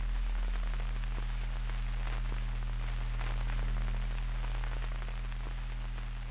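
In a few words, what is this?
ambient drone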